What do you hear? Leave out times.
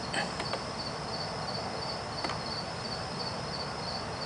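Night insects chirping steadily in a high, evenly pulsing trill.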